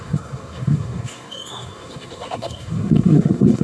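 A goat screaming: a loud, rough, low call that begins about three seconds in and is still going at the end.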